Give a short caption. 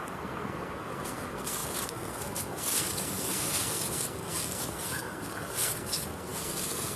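Fallen autumn leaves rustling and crackling irregularly underfoot as a person shifts and turns in deep leaf litter, over a steady outdoor background hum.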